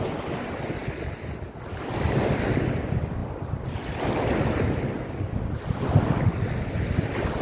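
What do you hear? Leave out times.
Small waves breaking and washing up a sandy beach.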